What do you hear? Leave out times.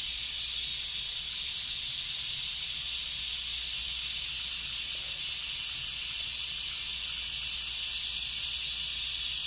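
A vintage La Pavoni lever espresso machine hisses steadily, with three sharp clicks as it is handled.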